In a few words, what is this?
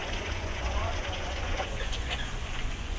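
ambient noise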